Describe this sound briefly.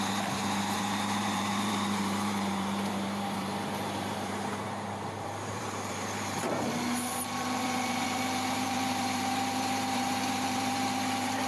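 2003 International 4400 bucket truck's diesel engine running with its hydraulics working as the outriggers are lowered onto their pads: a steady engine note with a high whine over it, the pitch shifting and a short knock at a few points as the controls are moved.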